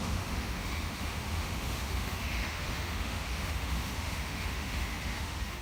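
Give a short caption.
N700-series Shinkansen bullet train passing at high speed.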